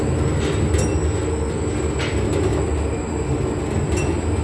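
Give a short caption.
Industrial xanthan gum mixer running steadily, its stainless steel cooling arms stirring thick paste: a constant low machine drone with occasional faint ticks.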